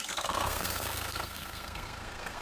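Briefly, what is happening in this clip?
Toy mini tractor's motor running with a steady hum while it drags a cultivator through sand.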